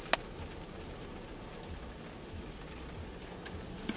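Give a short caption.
Steady low road rumble inside a moving car's cabin, with scattered sharp clicks and light rattling of small objects being handled.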